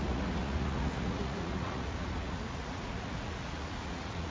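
A small river rushing over rocks and low cascades: a steady wash of water noise, with a steady low rumble underneath.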